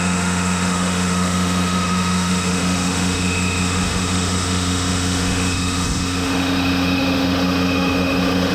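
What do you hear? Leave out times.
TimberKing 2520 portable band sawmill's engine running steadily while the band blade cuts through a log.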